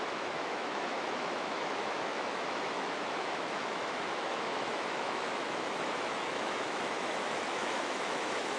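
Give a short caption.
River rapids at spring high water.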